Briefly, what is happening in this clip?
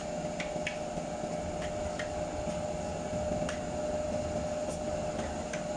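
Steady mechanical hum with one constant tone, with scattered light clicks and taps of a plastic spreader as body filler is mixed on a board and spread onto a car's steel fender.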